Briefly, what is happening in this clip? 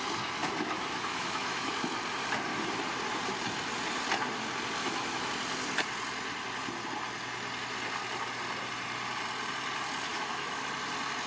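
Heavy diesel engine of earthmoving machinery running steadily.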